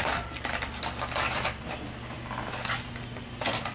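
Soft crinkling and clicking of a clear plastic wrapper around a vinyl Funko Pop figure as it is pulled from its cardboard box and handled, in a few short bursts.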